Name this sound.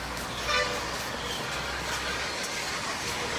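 vehicle horn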